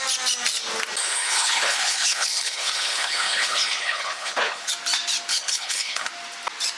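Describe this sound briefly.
Cordless impact driver driving screws into a wooden frame.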